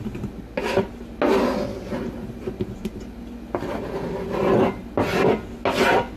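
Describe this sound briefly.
A metal spatula scraping cubed smoked sausage off a plastic cutting board into a stainless steel cooker pot: scattered short scrapes and taps of the utensil, with quiet gaps between them.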